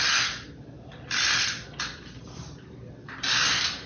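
Cardstock rubbing and sliding against paper: three short rasping strokes, each about half a second, in uneven spacing.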